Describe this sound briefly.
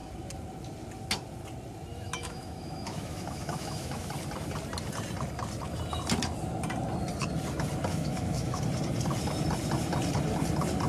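Flat metal spatula scraping and clinking against a steel wok as eggs and green peas are stirred and scrambled, over a steady low rumble.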